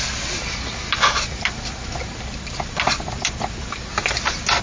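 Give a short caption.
Eating from a frying pan: scattered light clicks and scrapes of utensils against the pan.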